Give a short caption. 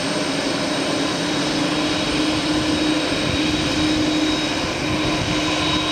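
Boeing 767 freighter's twin jet engines running at taxi idle: a steady whine made of several held tones.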